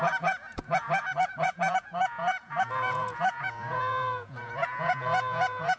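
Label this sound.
goose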